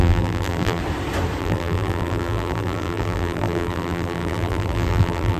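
Chopped fruit tipped from a plastic tub into a plastic basin, with a thump just after the start and a few light clicks, over a steady low rumble. A louder thud comes near the end.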